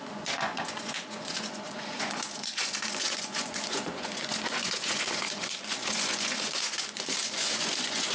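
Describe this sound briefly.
Clear plastic shrink-wrap crinkling and crackling as it is torn and pulled off a graphics card's cardboard box, with many irregular sharp crackles.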